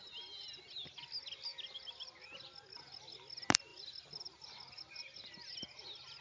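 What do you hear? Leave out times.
Dawn chorus: many birds chirping and calling at once in short rising and falling notes.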